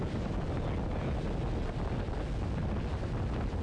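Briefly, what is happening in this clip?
Loud, steady wind buffeting the microphone aboard a motorboat running at speed, with the rush of the boat's engine and water beneath it.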